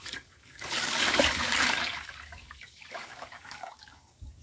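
Whey pouring from a glass mason jar into a plastic bowl of water. The splashing pour swells about a second in, then trails off to a thin trickle.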